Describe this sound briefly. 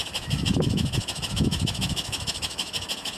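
Ferro rod struck rapidly into a dry-grass tinder bundle.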